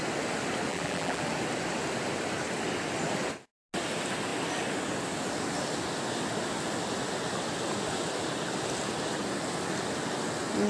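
Floodwater rushing steadily past and around houses. The sound cuts out for a moment about three and a half seconds in.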